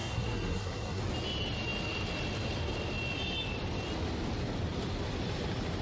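Steady, loud vehicle noise with no breaks, and a faint high squeal between about one and three and a half seconds in.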